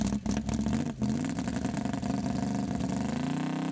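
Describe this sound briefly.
A 1970 Ford Galaxie's 460 cubic-inch big-block V8 running just after a cold start in deep frost.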